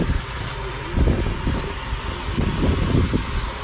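Cloth rustling and flapping as folded dress fabric is pulled out and shaken open, with irregular soft thumps over a steady background noise.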